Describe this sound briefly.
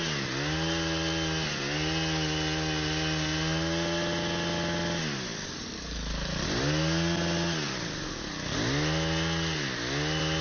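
Stihl KM90R kombi engine, a small four-mix petrol engine, driving an articulating hedge trimmer head at high revs as it cuts a hedge.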